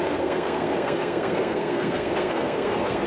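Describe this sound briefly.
TEM2 diesel shunting locomotive running as it draws closer and passes.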